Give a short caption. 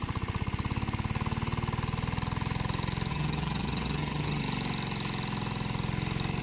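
A small engine starting up.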